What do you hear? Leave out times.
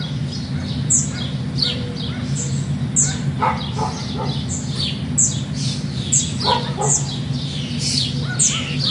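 Songbirds chirping: many short, high, downward-sweeping chirps repeating throughout.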